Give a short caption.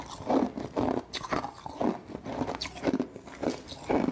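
Biting and chewing a frozen block of white crushed ice: an unbroken, irregular run of sharp crunches and cracks as the ice breaks between the teeth.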